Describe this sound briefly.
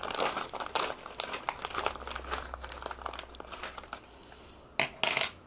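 Small metal parts clinking and rattling on a workbench: metal links of a scale tank track being handled, and steel track pins and washers picked from a loose pile.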